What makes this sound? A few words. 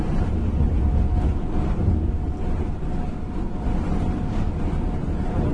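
vehicle horn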